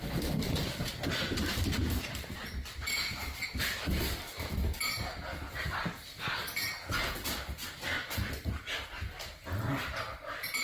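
Siberian huskies play-fighting, vocalizing with whines and short play noises, with sharp clicks and knocks scattered throughout.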